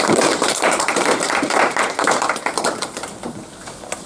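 A small group of people clapping in a small room, dying away after about three seconds.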